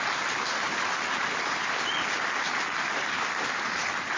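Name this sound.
crowd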